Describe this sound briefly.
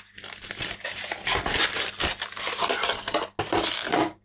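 Cardboard and paper box packaging being handled: rustling, scraping and light clicks and knocks as the inserts are lifted and moved.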